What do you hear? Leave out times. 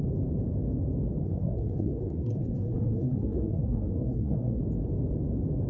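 Steady low rumble of engine and airflow noise inside an Airbus A321neo's cabin, heard from a window seat over the wing as the jet climbs out.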